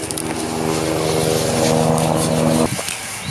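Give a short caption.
An engine running steadily, slowly getting louder.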